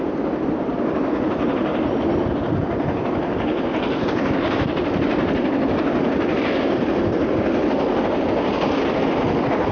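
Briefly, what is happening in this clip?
Diesel-fired steam locomotive hauling a train of passenger carriages past at speed.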